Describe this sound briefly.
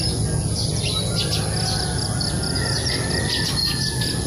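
Morning countryside ambience: small birds chirping steadily throughout.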